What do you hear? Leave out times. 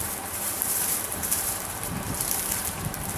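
Rustling and crackling from clothes being handled, irregular and high-pitched.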